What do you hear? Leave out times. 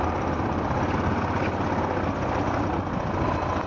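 Small motorcycle engine running steadily under way, with road noise.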